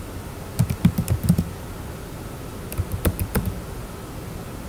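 Typing on a computer keyboard: two quick runs of keystrokes, one about a second in and another about three seconds in, with a short pause between.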